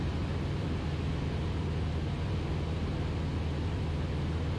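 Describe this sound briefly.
Engine and propeller of a single-engine piston light airplane, heard as a steady drone inside the cabin in flight.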